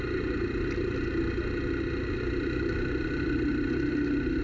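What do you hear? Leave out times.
Motorcycle engine running at a steady road speed, with wind rumble on the microphone.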